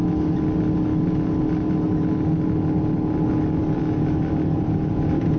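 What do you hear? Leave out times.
Boeing 777-200ER's General Electric GE90 engines at takeoff thrust, heard from inside the cabin through the takeoff roll and lift-off: a loud, steady engine drone.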